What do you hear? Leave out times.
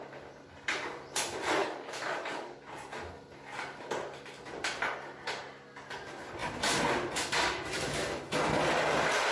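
Hand tin snips cutting across a corrugated metal roofing sheet.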